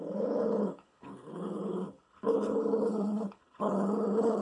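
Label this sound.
dog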